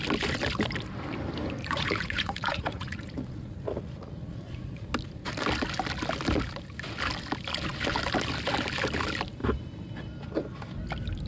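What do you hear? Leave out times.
A block of red dirt being dipped and crumbled by hand in a tub of water: wet sloshing and splashing, with irregular crumbling splats as handfuls break off into the muddy water.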